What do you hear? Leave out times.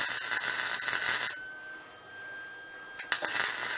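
Arc welder tacking the steel tube frame of a mini bike together.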